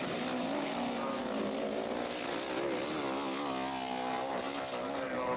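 Several grasstrack racing sidecar outfits' engines running hard close by, the revs rising and falling as they slide through a bend.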